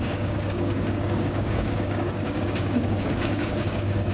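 Steady running noise in a moving locomotive cab with the side window open: a constant low hum under the even rumble of the train on the track.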